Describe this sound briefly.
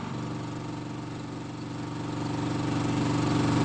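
Small portable engine-driven generator running steadily, with the hiss and crackle of an arc welder's arc on top.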